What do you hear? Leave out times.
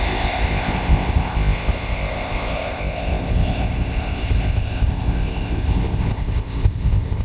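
Zipline trolley pulleys running along a steel cable.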